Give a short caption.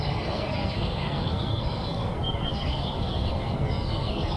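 Birdsong: rapid series of high chirps and trills, repeating almost without pause, over a steady low background noise.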